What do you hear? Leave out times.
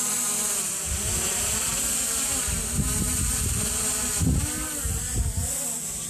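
SJRC F11S 4K Pro quadcopter's brushless motors and propellers buzzing in flight, the pitch wavering up and down as the drone wobbles, which the owner blames on dusty brushless motors.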